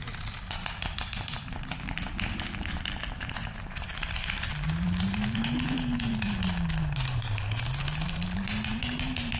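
Horror sound-design drone: a low rumble under dense crackling clicks, joined about halfway by a low tone that slowly rises and falls, each swell lasting about three seconds.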